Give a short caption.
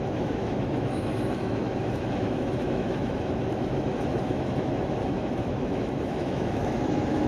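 Steady engine and road drone inside a truck's cab at highway speed.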